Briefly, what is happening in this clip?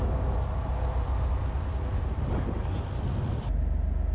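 Boat's Detroit Diesel Series 60 inline-six running steadily under way, a deep low hum with water rushing along the hull.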